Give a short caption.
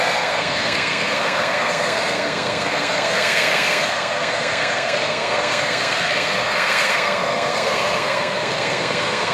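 AV-8B Harrier's Rolls-Royce Pegasus vectored-thrust turbofan running loud and steady while the jet hovers and moves slowly on engine thrust, with gentle swells in level.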